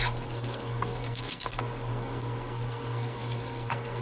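Kitchen knife cutting through a stack of napa cabbage, perilla leaves and sliced pork on a wooden cutting board: a crunch right at the start, a few quick knocks about one and a half seconds in, and one sharp tap near the end, over a steady low hum.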